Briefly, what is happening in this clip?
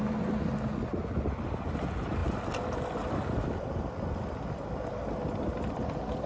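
Kubota SVL75-2 compact track loader's diesel engine running with a steady low rumble and hum, with wind on the microphone.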